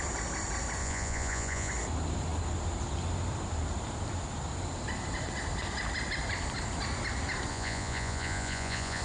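Pileated woodpecker calling: a long, even series of rapid 'wuk' notes, about five or six a second. The series breaks off about one and a half seconds in and starts again about four and a half seconds in. A steady high insect drone runs underneath.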